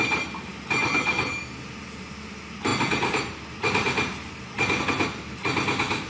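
Mechanical clattering in regular bursts, about one a second, each burst a quick run of knocks with a steady high ringing tone through it.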